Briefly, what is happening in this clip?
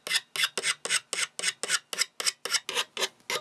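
A small hammer tapping rapidly on a heavy pressed-steel toy truck part against a steel anvil, straightening the metal.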